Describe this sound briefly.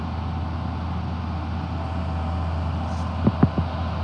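Front-loading garbage truck's diesel engine running steadily, heard from a distance.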